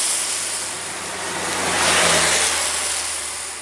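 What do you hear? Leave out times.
Vehicles driving past on a wet road.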